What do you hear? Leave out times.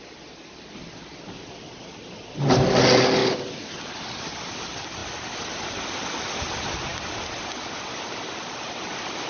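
Steady rush of torrential rain and floodwater pouring down a street.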